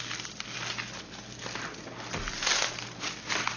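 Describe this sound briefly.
White tissue-paper wrapping crinkling and rustling in irregular bursts as it is pulled off the handle and hardware of a new leather handbag.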